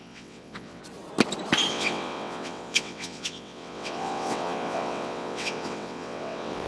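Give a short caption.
Tennis rally on a hard court: a string of sharp racket strikes on the ball and ball bounces.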